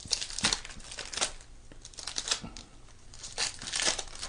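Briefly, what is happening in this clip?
Hands working through 2019 Upper Deck Goodwin Champions trading cards and their foil pack wrappers: foil crinkling and tearing, and cards shuffled and slid onto stacks.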